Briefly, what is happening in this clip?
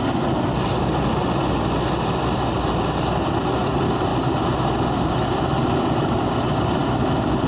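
Large farm tractor diesel engines running steadily under load while pulling field implements.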